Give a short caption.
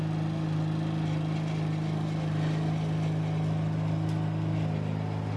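Walk-behind lawn mower engine running steadily under load as it cuts grass, a continuous low hum.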